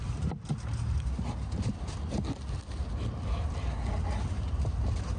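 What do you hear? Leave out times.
Large knife cutting lengthwise through a raw carrot on a wooden cutting board: scattered crunching cuts and knocks of the blade on the board. A steady low rumble runs underneath.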